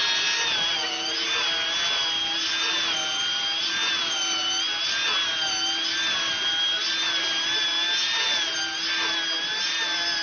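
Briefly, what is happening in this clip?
Handheld electric planer shaving a hardwood slab. Its motor whine dips and rises in pitch with each pass as the blades bite and ease off.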